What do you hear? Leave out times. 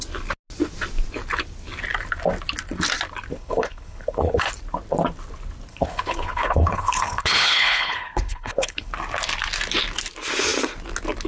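Close-miked eating sounds of a Burger King burger: soft wet chewing with irregular mouth clicks and smacks.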